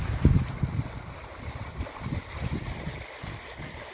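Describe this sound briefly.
Stream water running steadily, slowly growing fainter.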